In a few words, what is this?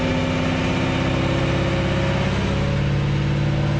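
car engine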